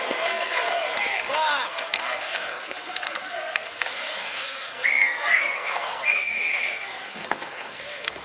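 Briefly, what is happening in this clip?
Ice hockey skates scraping and carving on rink ice.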